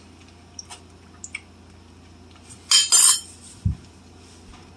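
Eating utensil clinking and scraping against a bowl of stir fry: a few faint ticks, then two short loud scrapes about three seconds in, followed by a dull thump.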